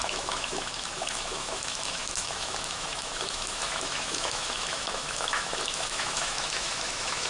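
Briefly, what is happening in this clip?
Chicken karaage pieces, thigh meat coated in potato starch, deep-frying in oil at 170°C: a faint, steady sizzle of fine crackles and pops.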